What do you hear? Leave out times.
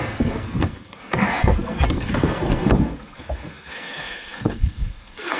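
A person climbing aboard a plastic sit-on-top kayak from logs in a creek: irregular scuffs and knocks on the hull and water disturbance.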